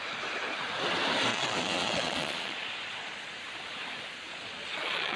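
Small sea waves washing onto a sandy beach: a steady hiss of surf with one wave swelling up and breaking about one and a half seconds in, and a smaller one near the end.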